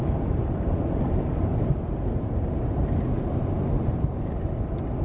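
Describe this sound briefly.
Steady, loud low rumble of road and wind noise inside a vehicle's cab driving at highway speed.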